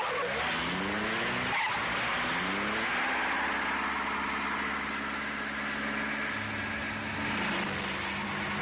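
A car engine revving up twice in quick succession, with tyres skidding, then running on in a long steady drone.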